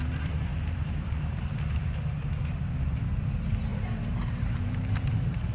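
Steady low rumble of outdoor sound on an old camcorder recording, with frequent faint crackles over it. A faint hum rises slowly in pitch through the middle.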